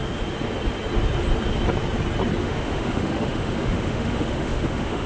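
Ashok Leyland coach driving at speed on a highway, heard from inside the cab: a steady rumble of engine and road noise with a few faint ticks.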